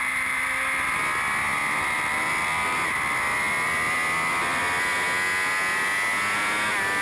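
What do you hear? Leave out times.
BMW S1000RR's inline-four race engine under hard acceleration, its pitch climbing through the revs and dropping quickly at each upshift.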